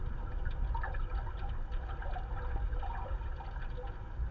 Kos, Greece, metallic construction
contact microphone recordings